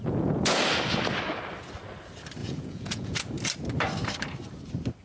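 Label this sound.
rifle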